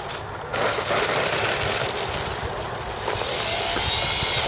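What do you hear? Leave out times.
Foam RC model airplane landing on a gravel track.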